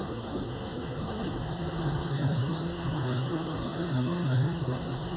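Steady low hum under a constant hiss, with a thin high tone held throughout, growing slightly louder about one and a half seconds in.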